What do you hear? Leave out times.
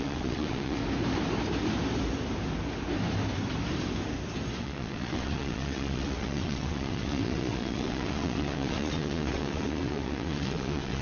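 A freight train of autorack cars rolling past: a steady noise of steel wheels running on the rails.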